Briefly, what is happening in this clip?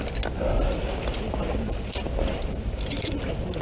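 Via ferrata lanyard carabiners sliding and scraping along the steel safety cable.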